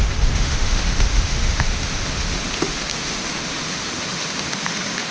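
Steady rain falling, an even hiss with scattered sharp drop ticks. A low wind rumble on the microphone fills the first few seconds and dies away about halfway through.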